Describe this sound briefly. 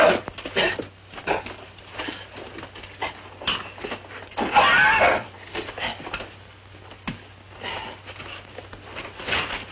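Men grunting and breathing hard with effort.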